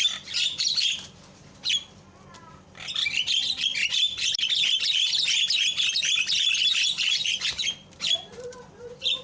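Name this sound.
myna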